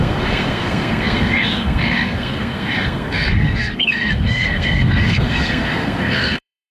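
Wetland birds calling over and over, about two calls a second and sometimes overlapping, over a low wind rumble on the microphone; all sound cuts off suddenly near the end.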